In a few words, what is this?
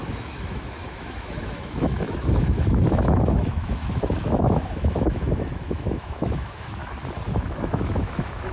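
wind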